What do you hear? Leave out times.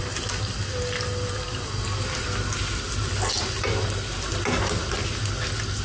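Chopped chicken cutlets frying quietly in a nonstick pan, broken by several sharp clicks and scrapes of a metal slotted spatula against the pan as the cutlets are turned.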